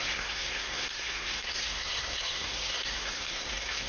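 Diced onions and chopped white cabbage frying in hot coconut oil in a pan: a steady sizzle with fine crackles as the freshly added cabbage hits the fat.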